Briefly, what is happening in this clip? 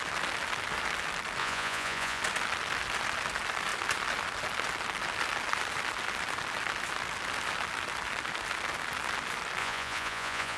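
Light rain falling steadily on an umbrella, an even hiss with a few sharper drop ticks now and then.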